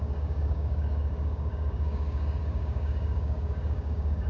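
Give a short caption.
Diesel locomotives.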